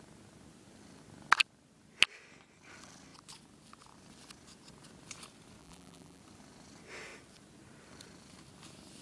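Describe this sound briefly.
Domestic cat purring steadily close to the microphone.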